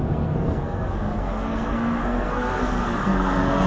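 Toyota GT86's two-litre boxer four-cylinder engine running on track with a steady note over road and wind noise, growing louder near the end as the car comes alongside.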